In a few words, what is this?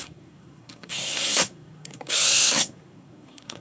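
cordless drill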